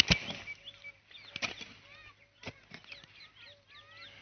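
A mattock blade striking into dry soil while digging a planting pit: a loud double chop just after the start, then two lighter strikes about a second apart. Birds chirp through the middle and later part.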